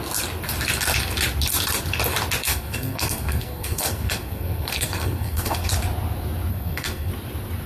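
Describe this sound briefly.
Plastic wrapper of a small snack being picked open by hand: a scatter of faint crinkles and crackles.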